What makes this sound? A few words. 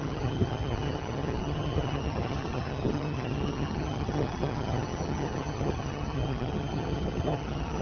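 boat engine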